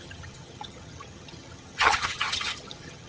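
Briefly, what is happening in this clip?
Hands scooping and sloshing through shallow muddy water and mud.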